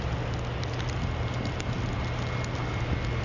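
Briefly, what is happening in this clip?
Wet snow falling steadily, a dense fine crackling patter on the pop-up tent canopy and plastic sheeting. Under it runs a steady low hum.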